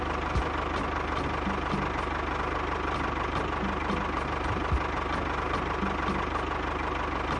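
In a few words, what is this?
toy tractor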